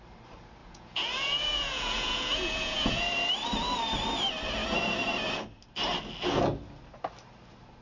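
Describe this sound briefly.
Cordless drill with a step bit cutting through a van's sheet-metal roof, enlarging a corner hole for a roof fan cutout.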